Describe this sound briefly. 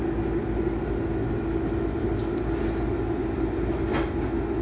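Double-decker bus engine and cabin noise heard from inside the upper deck: a steady low hum and rumble as the bus creeps along in slow traffic.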